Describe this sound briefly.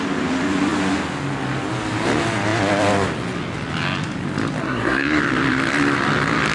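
Motocross dirt bike engine revving hard, its pitch rising and falling repeatedly as the rider works the throttle, heard together with the whine of the chasing FPV drone's propellers.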